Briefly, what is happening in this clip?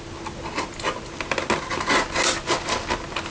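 A cardboard trading-card collection box being unwrapped and opened by hand: plastic wrap crinkling and tearing, with scattered scrapes and clicks as the seal is worked open.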